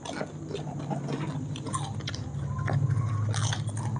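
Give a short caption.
People chewing and crunching masala popcorn: a soft, irregular scatter of crunches and bites.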